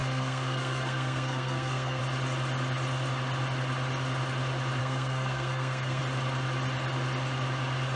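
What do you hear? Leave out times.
Steady hum of a running electric motor: a low, unchanging drone with a hiss above it, the same throughout.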